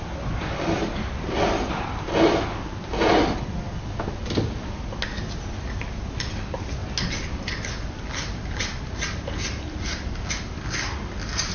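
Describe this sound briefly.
Graphite pencil scratching across a primed drawing board in a row of separate long strokes.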